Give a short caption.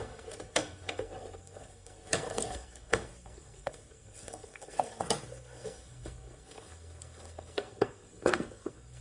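Hard plastic knocks, clacks and rattles from handling a Kenmaster 17 plastic toolbox: tools are set into it and its fold-out trays are moved. The knocks are sharp and irregular.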